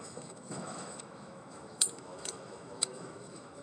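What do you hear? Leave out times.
A few sharp metallic clicks and taps of a hand tool being set onto a part seated on a polished engine shaft in an assembly fixture.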